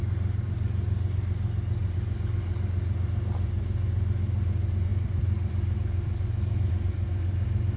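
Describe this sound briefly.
Diesel locomotive engine of a CN train, a steady low rumble with a deep hum, growing gradually louder as the train slowly approaches.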